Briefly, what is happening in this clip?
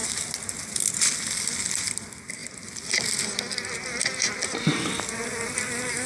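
Honeybees buzzing at the hive entrance as it is being narrowed by hand.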